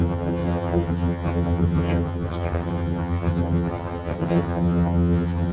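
Jeep Wrangler Unlimited rolling slowly down a rocky gravel road: a steady low rumble of tyres and suspension with wind buffeting the microphone, dotted with frequent crunches and pops of stones under the tyres.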